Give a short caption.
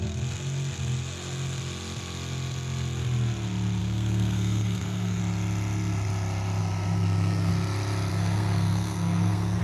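Gasoline engine of an altered-stock 4x4 pickup running hard at high revs while pulling a weight-transfer sled.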